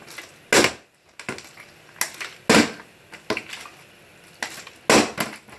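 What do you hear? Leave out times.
A partly filled plastic water bottle being flipped and landing hard on a vinyl floor.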